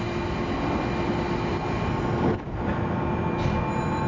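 Running noise heard inside a moving electric commuter train car: wheels on rails and traction equipment, a steady rumble with a steady hum in it. It swells briefly and dips about two and a half seconds in.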